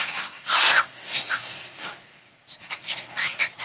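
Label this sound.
rustling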